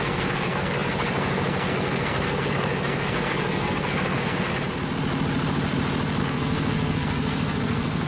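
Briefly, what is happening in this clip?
Band sawmill running, its blade cutting through gmelina timber: a steady loud noise with a high hiss over a machine hum.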